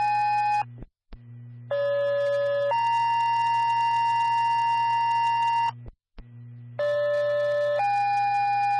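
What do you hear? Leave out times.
Two-tone sequential paging tones from a fire and EMS dispatch radio channel, heard over a scanner.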